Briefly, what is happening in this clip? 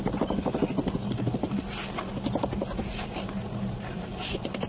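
Wooden screed board being drawn and sawn across wet concrete to level a slab, giving gritty scraping with irregular clicks and taps.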